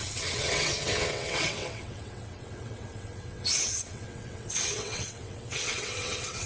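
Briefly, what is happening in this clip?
5-axis CNC spindle running a long end mill through a block of Japanese cedar, over a steady machine hum.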